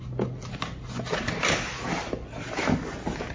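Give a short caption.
Cardboard packaging and paper being handled: scattered rustles, scrapes and knocks as the box is opened and its contents pulled out.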